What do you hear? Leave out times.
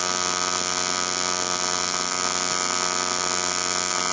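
AC TIG welding arc on aluminum from an AHP AlphaTIG 200X welder.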